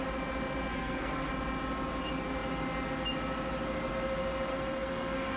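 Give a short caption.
Mori Seiki SL-65A CNC lathe running with its geared-head spindle turning the 21-inch hydraulic chuck: a steady hum with a whine of several steady tones.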